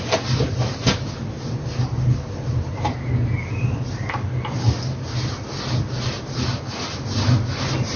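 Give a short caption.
Small foam roller being rolled back and forth through wet two-pack (2K) paint on a car body panel: faint, repeated rubbing strokes.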